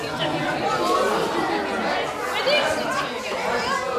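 Group chatter: several voices, some high-pitched, talking over one another with no clear words.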